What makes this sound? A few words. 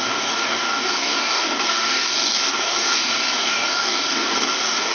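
wood lathe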